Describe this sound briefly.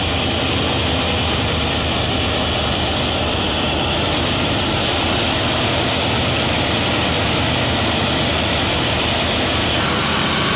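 Tractor-driven wheat thresher running steadily under load.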